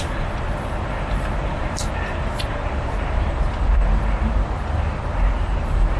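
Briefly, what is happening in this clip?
A train running past on steel rails.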